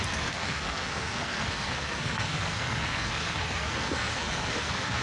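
Steady outdoor hiss with a few faint ticks, one about a third of the way in and two near the end.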